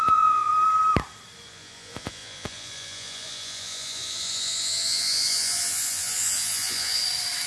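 A high, steady squeal lasting about a second near the start, then a few sharp clicks, then a zipline trolley's pulley wheels running along the steel cable: a whirring hiss that grows steadily louder as the rider comes nearer.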